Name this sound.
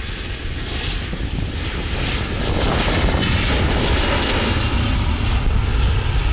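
jet airliner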